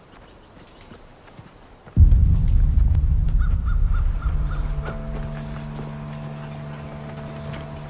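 A deep low rumble from a drama soundtrack starts suddenly about two seconds in. It slowly fades into a sustained low drone. In the middle, a quick run of six short bird calls sounds over it.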